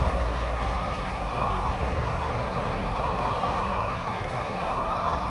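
A steady low mechanical drone with a faint hum running through it, swelling slightly in the middle.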